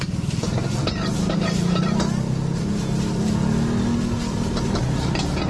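Steel ladle scraping and clanking against a wok as egg fried rice is stir-fried, with a light sizzle, over a steady low rumble from the gas wok burner.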